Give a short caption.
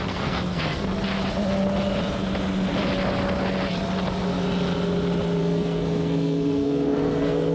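Sport bike engine at a steady cruise, heard from the rider's seat under heavy wind rush.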